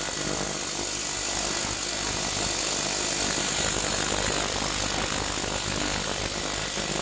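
Ultrasonic cleaner (a 6.5-litre Sonic Wave tank) running mid-cycle with its lid off: a steady hiss from the bath with a thin high whine over it, unchanging throughout.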